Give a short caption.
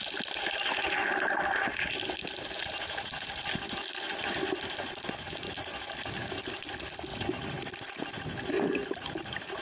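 Underwater sound heard through a snorkeler's submerged camera: water rushing and sloshing around the housing, with a steady fine crackling throughout.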